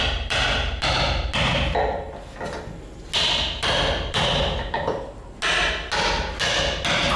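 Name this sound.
hammer and chisel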